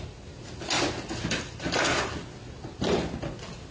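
Clothes being handled on a table: four short rustling, scraping sounds about a second apart.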